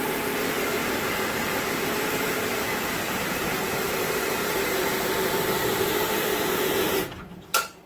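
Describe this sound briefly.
Carpet brush agitation machine running steadily.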